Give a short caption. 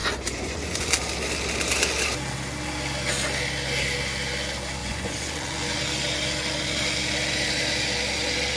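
Garden hose spray nozzle spraying water under a mini-fridge onto a stone patio: a few clicks as the nozzle is handled.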